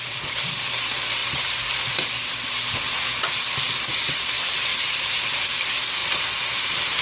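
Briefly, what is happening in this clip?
Grated garlic frying in vegetable oil in a pot: a steady sizzle, stirred with a spoon that clicks against the pot a few times.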